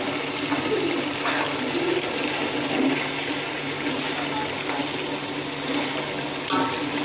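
Mutton and onions bubbling and sizzling in the last of their liquid in a metal pot, with a steady hiss. A steel spatula stirs and scrapes against the pot a few times, the sharpest scrape about six and a half seconds in.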